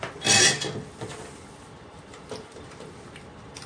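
A spring-loaded solder sucker firing once, about three-quarters of half a second in: a sharp snap with a short rush of air as it pulls melted solder out of a circuit-board hole. A few faint ticks of handling follow.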